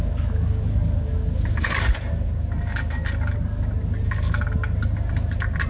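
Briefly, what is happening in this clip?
Metal clinks and scrapes of S-cam drum brake shoes and their hardware being handled and fitted by hand.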